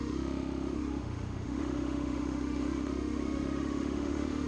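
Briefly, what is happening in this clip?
Suzuki DR-Z400 single-cylinder four-stroke dual-sport motorcycle engine running as the bike rides on a gravel road. The engine note dips briefly several times.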